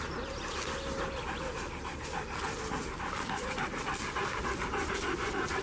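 A dog panting quickly, several breaths a second, growing louder toward the end and cutting off suddenly.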